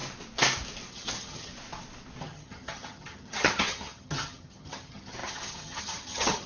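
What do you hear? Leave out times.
Cardboard hobby box of Upper Deck SP Authentic hockey cards being torn open, its foil packs rustling and crinkling as they are handled.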